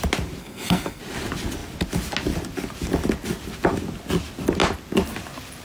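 Scattered light clicks and knocks, about five spread unevenly, from handling as the camera is nudged over and repositioned.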